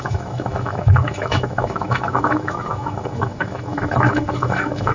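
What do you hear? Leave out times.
Thickened milk simmering in a pan with chhena balls in it, a faint, fine crackle of small bubbles popping, with a couple of sharper clicks.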